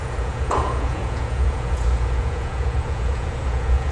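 Steady low roar of a glassblowing hot shop's gas-fired glory hole and furnace, with a single light click about three-quarters of a second in.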